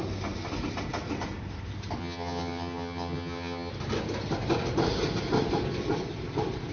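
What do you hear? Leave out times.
Slow-moving freight train rolling past, its wheels clicking and knocking irregularly over the rails. Under this is the steady drone of its diesel locomotives working hard under heavy load, a train struggling to keep moving up the line.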